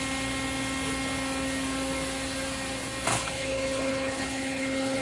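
A hydraulic test bench's pump runs steadily with a humming whine while it holds about 4,000 PSI against a Hyundai 380LC excavator swing motor, whose shaft is braked and not turning. A single sharp knock comes about three seconds in.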